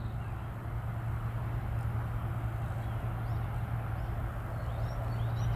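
Electric-hauled freight train approaching at a distance: a steady low hum over a rumble that slowly grows louder. Birds chirp faintly.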